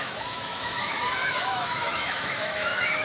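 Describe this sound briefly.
Riders screaming and shouting on a spinning fairground ride, several voices overlapping, with a few long held screams.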